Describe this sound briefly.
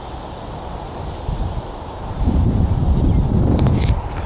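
Walking on a woodland footpath.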